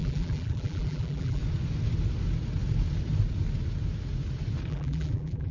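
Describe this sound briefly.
Heavy rain on a moving car and its tyres on the wet road, heard from inside the cabin: a dense, steady noise with a strong low rumble.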